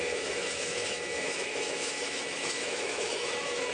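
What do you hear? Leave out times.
Small electric motors and gears of HO scale model trains and AFX slot cars running on a layout, a steady mechanical whirring.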